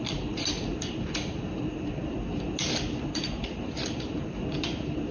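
Knife cutting potatoes on a cutting board: light, irregular clicks and knocks, about one or two a second, over a faint steady hum.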